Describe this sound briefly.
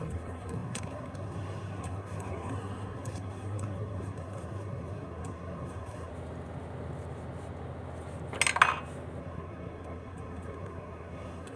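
Scattered clicks and metallic clinks of hands working wiring-harness connectors and tools on an engine.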